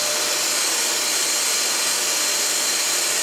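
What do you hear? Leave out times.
Housmile handheld UV-C vacuum cleaner switched on with a click.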